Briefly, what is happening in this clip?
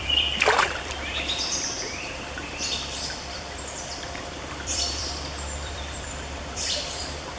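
A shallow gravel creek running with a steady rush.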